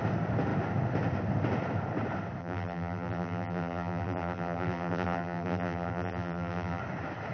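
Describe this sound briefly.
Passenger train running, heard from inside a carriage: a steady rumble with clattering wheels.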